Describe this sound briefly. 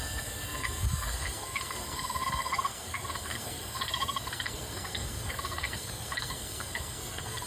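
Raccoon kits chittering and trilling as they feed, in many short rapid trills that come one after another, over a steady low rumble.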